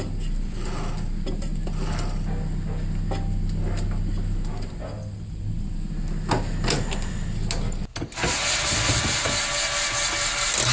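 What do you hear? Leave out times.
Metal lathe spinning a carbon-fiber cue shaft while a cutting tool turns down its G-10 ferrule: two loud cutting passes with a steady high tone, a brief lull between them.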